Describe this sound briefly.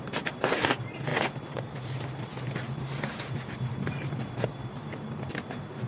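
Rustling and crackling of a stitched leaf thatch panel as hands smooth and fold its leaves.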